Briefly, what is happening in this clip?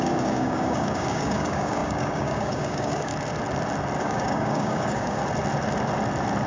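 2017 Camaro SS 1LE's 6.2-litre V8 running steadily at part throttle just under 3,000 rpm, heard from inside the cabin.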